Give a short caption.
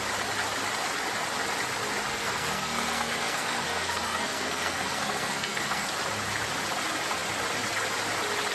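Waterfall running over rock: a steady, unbroken rush of falling water.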